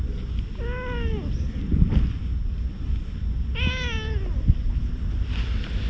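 A domestic cat meowing twice, about half a second in and again about three and a half seconds in, each call rising and then falling in pitch. A steady low rumble lies underneath.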